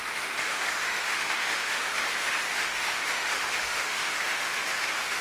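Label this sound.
applause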